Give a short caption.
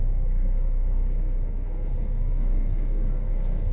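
Scania S500 truck engine running at low speed while manoeuvring.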